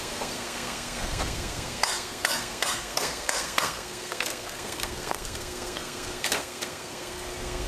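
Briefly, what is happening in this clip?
Hand hammer driving nails into wooden rafters.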